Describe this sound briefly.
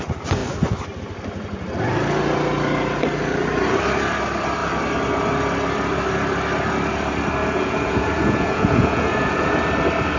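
Motor scooter engine running while being ridden, with road and wind noise.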